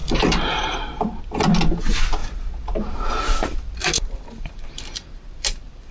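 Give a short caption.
Hand tools working on a heating element's wire terminal: wire strippers and pliers clicking and snipping.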